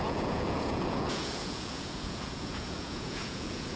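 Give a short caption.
Ocean surf washing on the shore, with wind on the microphone.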